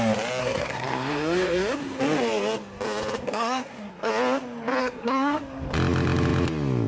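Sport ATV engine revving and accelerating through the gears, its pitch climbing and dropping again with each shift, with a few short throttle blips in the middle. Near the end a steadier engine note falls in pitch.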